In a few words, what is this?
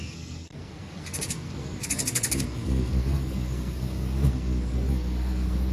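hummingbird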